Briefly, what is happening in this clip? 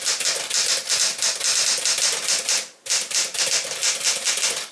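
1965 Smith-Corona Sterling manual portable typewriter being typed on at speed, a rapid clatter of typebars striking the platen, broken by a few short pauses.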